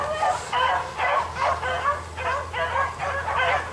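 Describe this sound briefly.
Pack of beagles baying on a rabbit's track, the hounds in full cry on a running chase.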